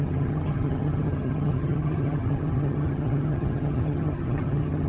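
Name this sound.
ambient noise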